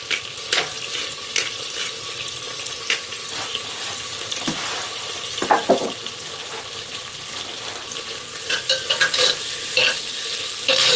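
Sliced onions sizzling steadily in hot oil in a cast iron pot, with scattered clicks, and a spoon scraping and clinking against the pot as the onions are stirred near the end.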